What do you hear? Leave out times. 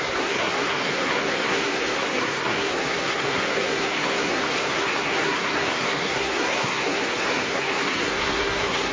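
Hail and heavy rain pelting pavement and parked cars in a steady, dense hiss.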